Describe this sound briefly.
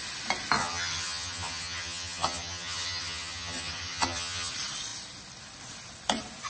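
Raw prawns sizzling in hot oil in a stainless steel frying pan as they are stirred through a masala with a metal spoon.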